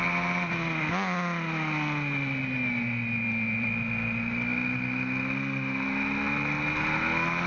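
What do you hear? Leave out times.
YCF 125cc four-stroke pit bike engine under hard riding.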